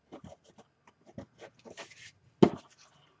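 Paper tissue rubbing and rustling against cardstock, wiping off excess glue, with scattered small handling clicks. One sharp tap about two and a half seconds in.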